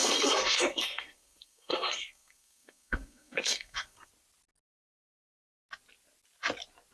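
Close-miked eating mouth sounds: a noisy sucking slurp about a second long as fingers are licked clean, a shorter one after it, then several short sharp smacks and clicks.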